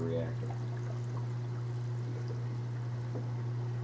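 Water dribbling out of an unscrewed reactor filter canister as its housing is lifted off, over a steady low hum.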